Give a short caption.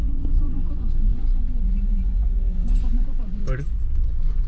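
Car driving, heard from inside the cabin: a steady low engine and road rumble.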